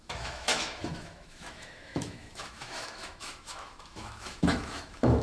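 A door being pushed and rattled: a string of knocks and bumps, the two loudest near the end.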